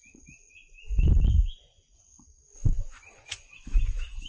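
A forest bird repeating a series of short, rising whistled notes over a steady, high-pitched insect whine. Three heavy, low thumps come about one, two and a half and four seconds in.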